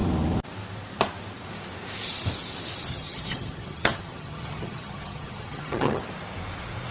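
A hand-held gas torch hisses for about a second as its flame is played over a plastic car bumper. Sharp clicks come before and after the hiss, and a soft knock follows near the end.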